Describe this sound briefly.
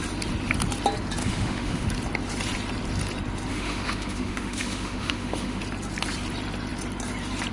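Raw chicken pieces being mixed by hand with sauces and aromatics in a metal bowl: soft wet squelching with scattered small clicks, over a steady low hum.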